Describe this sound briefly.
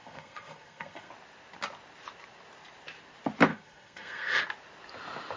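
Hard plastic toy parts being handled: the cage and figures on a toy truck's trailer are lifted off and a large plastic dinosaur figure is set onto the trailer bed. Scattered light clicks and knocks.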